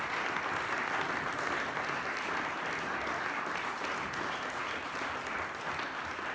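Audience applauding steadily, a dense even clapping that eases slightly near the end.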